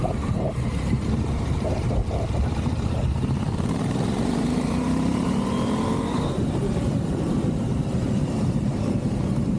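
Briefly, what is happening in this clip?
Motorcycle engine under way, its pitch rising and falling several times as the rider speeds up and eases off, over a steady low rumble.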